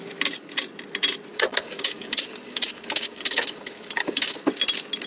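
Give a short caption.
Impact wrench run in quick bursts, backing out the engine-mount bolts on a Mazda 13B rotary engine, with a dense, irregular run of sharp metallic clicks and rattles.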